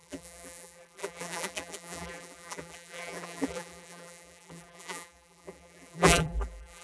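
Handling noises on a pickup truck's plastic interior trim: scattered clicks and knocks of a hand and a handheld camera against the door panel, with one loud thump about six seconds in.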